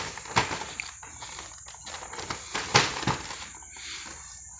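Cardboard toy boxes being handled and shifted: a few sharp knocks and cardboard rubbing against cardboard, over a steady faint hiss.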